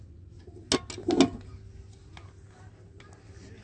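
A few sharp clicks and knocks about a second in, the loudest just under one and a half seconds in, followed by a faint steady hum.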